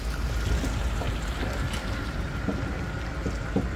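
Pickup truck driving past and pulling away towing a trailer, its engine a steady low rumble with tyre noise and small ticks of grit on the wet driveway.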